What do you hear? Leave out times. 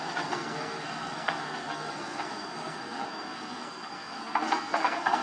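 Hyundai 220 excavator working: its diesel engine runs steadily while the bucket scrapes and clatters through soil and stones.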